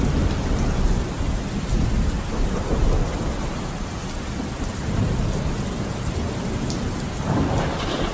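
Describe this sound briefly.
Steady rain with rolling thunder.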